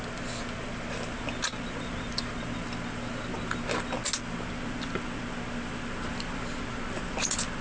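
Small close-up sounds of eating by hand: fingers working food on a plate, with a few sharp clicks, the loudest about four seconds in, and a short cluster of mouth clicks just after eight seconds as food goes into the mouth. A steady low hum runs underneath.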